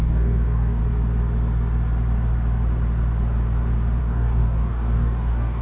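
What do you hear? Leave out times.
Steady mechanical hum inside an enclosed ferris wheel gondola, a few even tones over a soft hiss.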